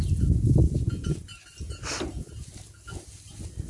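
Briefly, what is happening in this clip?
Cattle calling in a herd.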